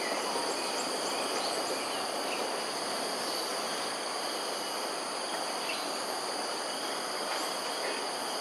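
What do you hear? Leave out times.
Steady, high-pitched insect chorus over a constant background hiss, with a few faint ticks.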